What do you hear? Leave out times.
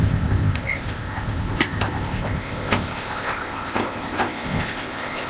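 Andrew Barclay saddle-tank steam locomotive propelling a brake van along the track: a steady rumble with scattered clicks and knocks from the wheels on the rails.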